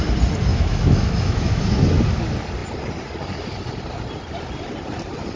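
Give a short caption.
Cars driving slowly past in a queue.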